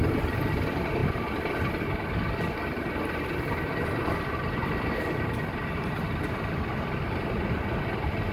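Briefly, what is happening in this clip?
A steady mechanical drone, heaviest in the low range, with a constant hum of several steady tones and no clear change.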